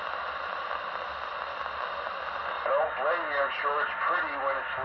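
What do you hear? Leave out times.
CB radio receiver hiss and static, a steady band of noise.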